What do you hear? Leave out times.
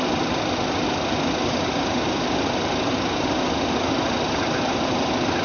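Steady rushing noise in a Boeing 737's flight deck on approach: airflow over the nose and windscreen, with engine and air-conditioning noise beneath, and a faint thin high whine.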